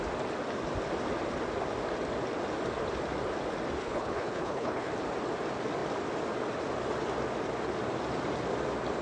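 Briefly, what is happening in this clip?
Shallow river running over and around rocks: a steady, even rush of flowing water.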